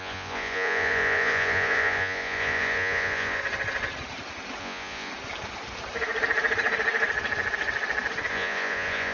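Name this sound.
frog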